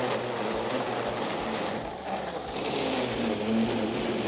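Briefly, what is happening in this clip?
Personal-size blender motor running, its cup pressed down on the base, pureeing jalapeños with cream cheese and cream into a thick, smooth dip.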